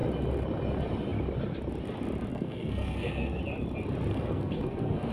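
Steady loud rumble of wind and sea aboard a small boat in rough weather, with wind buffeting the microphone.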